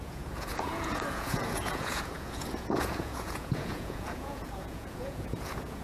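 Footsteps in grass right beside the microphone, with a sharp thump about two and a half seconds in and a smaller knock just under a second later.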